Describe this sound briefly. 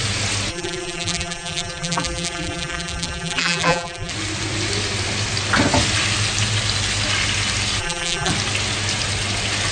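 Pieces of pork belly with garlic and peppercorns sizzling in hot fat in a nonstick frying pan.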